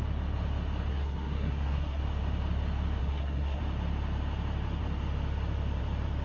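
International MaxxForce DT diesel engine idling at about 700 rpm: a steady low hum that does not change.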